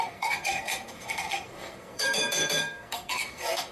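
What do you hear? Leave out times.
A metal spoon scraping and knocking inside a tin can of condensed soup, in irregular clusters of clinks and scrapes with a brief metallic ring, as the thick soup is worked out of the can.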